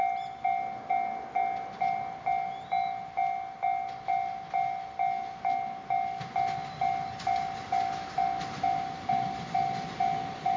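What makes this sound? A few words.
level crossing bell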